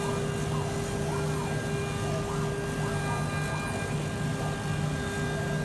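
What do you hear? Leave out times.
Laser cutting machine running as it cuts fabric, a steady hum at an unchanging pitch, with faint voices in the background.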